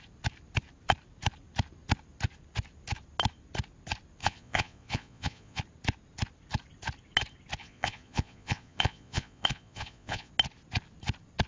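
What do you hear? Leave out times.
Stone mortar and pestle pounding chillies and tomato.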